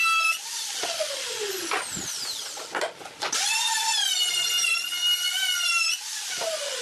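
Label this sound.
power tool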